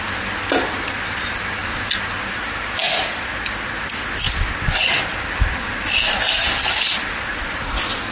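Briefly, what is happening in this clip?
A small hammer tapping ceramic tiles to bed them into cement mortar. A few separate knocks and clatters come first.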